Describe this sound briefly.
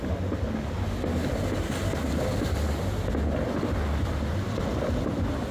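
Fireworks display going off across the water, a dense run of irregular pops and crackles, with wind rumbling on the microphone.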